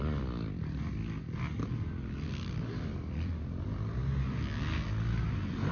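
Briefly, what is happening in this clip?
Motorcycle engines running and revving, the pitch rising and falling.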